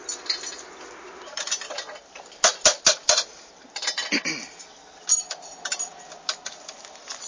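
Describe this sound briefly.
Metal clinking and tapping as tools and fittings are worked on the steel frame of a ground-mounted disconnect switch assembly.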